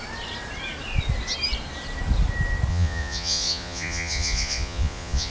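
Nightingale singing short, varied phrases, with a quick run of repeated notes in the second half, over low rumbling bumps.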